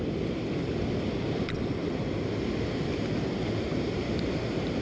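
Steady rushing noise of wind on the microphone and river water washing against a concrete wall, with a faint tick near the middle.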